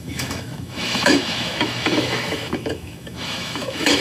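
Two sharp knocks about three seconds apart, over faint low background noise.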